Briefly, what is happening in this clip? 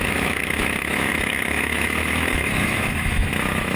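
Racing lawn tractor's Briggs & Stratton Vanguard engine running loud at high revs, heard close up from onboard.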